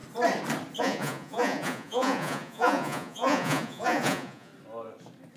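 Rapid repeated jumping knee strikes against resistance bands on a training platform: about eight in a quick, even rhythm, each with a thud and a voiced exhale, stopping abruptly about four and a half seconds in.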